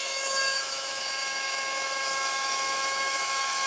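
Benchtop mill-drill running with a steady whine.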